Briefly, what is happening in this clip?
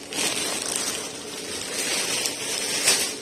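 Clear plastic wrap crinkling and rustling irregularly as it is handled around a rolled fabric package.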